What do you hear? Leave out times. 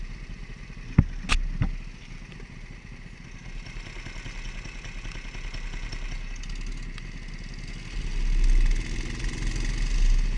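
Go-kart engine heard from on board under heavy wind rumble on the microphone.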